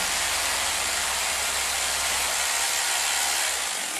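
Rotary hammer drilling into a concrete ceiling, its bit pressed into a rubber plunger used as a dust cup, hammering steadily, with a fine rapid pulsing under the noise. The drilling eases off near the end as the hole is finished.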